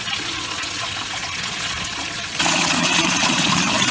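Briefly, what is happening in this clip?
Steady running water trickling and flowing.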